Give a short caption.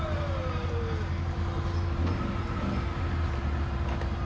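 Can-Am Renegade 1000 ATV's V-twin engine idling with a steady low rumble and a constant hum.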